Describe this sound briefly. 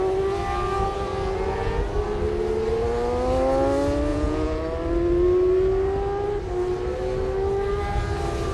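Several 600cc supersport racing motorcycles running on track at once, their engines overlapping and repeatedly rising and falling in pitch as they accelerate and change gear.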